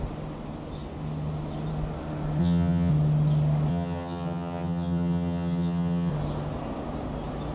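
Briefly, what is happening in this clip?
Single-engine Piper PA-28-161 Warrior II passing low overhead.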